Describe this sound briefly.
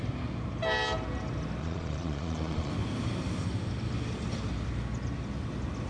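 Diesel freight locomotive horn sounding three blasts.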